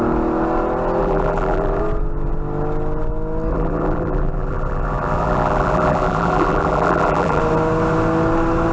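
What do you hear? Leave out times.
Porsche GT4's flat-six engine heard from inside the cabin under hard track driving. The revs climb, break at gear changes and climb again.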